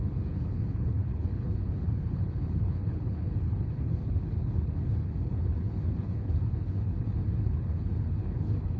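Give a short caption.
Steady cabin noise inside an Airbus A321 descending on approach: a deep, even rumble of engines and airflow, with a faint steady hum over it.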